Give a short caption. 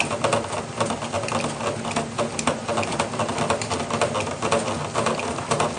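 A 2023 Marucci CATX Composite USSSA bat turning between the rollers of a hand-operated bat-rolling machine: a steady low hum under many small clicks and creaks.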